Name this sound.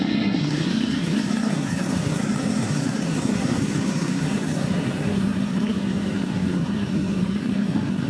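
air compressor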